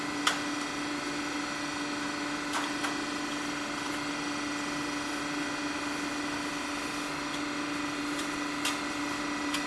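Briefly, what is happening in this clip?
A machine running steadily: an even hum with one strong low tone and several higher ones, never changing, with a few light clicks and knocks scattered through it.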